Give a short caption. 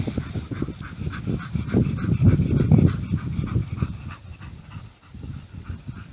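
Bull Terriers panting rapidly and rhythmically after play.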